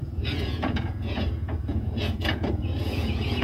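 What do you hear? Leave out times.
Birds chirping over a low outdoor rumble.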